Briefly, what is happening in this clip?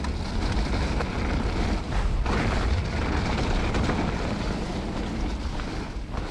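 Wind buffeting the camera microphone over the rumble and rattle of a mountain bike's tyres rolling fast over a leaf-covered dirt trail, dropping away briefly a few times.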